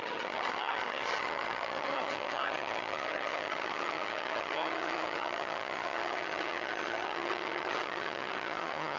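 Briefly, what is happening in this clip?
Single-deck bus heard from inside the passenger saloon while under way: the engine and drivetrain hum steadily over interior rattles.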